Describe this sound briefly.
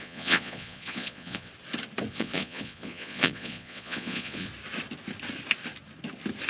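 Plastic water shield being peeled off the inner door of a 2009 Chevrolet Silverado, crinkling and crackling as it pulls away from the black sticky sealant strip.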